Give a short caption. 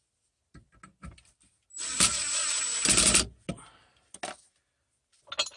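Cordless power driver driving a screw into the post at a floor-beam leveler.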